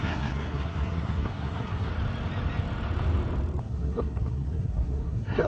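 Car running at low speed with a steady low engine rumble and road noise. About two-thirds of the way in the hiss drops away, leaving the rumble and a few short high chirps near the end.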